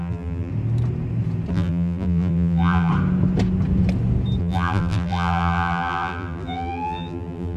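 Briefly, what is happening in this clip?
Police car siren.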